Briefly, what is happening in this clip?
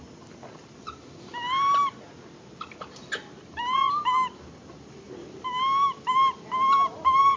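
Infant long-tailed macaque crying: a series of short, plaintive coo calls that rise and fall in pitch, coming singly or in quick runs of two to four.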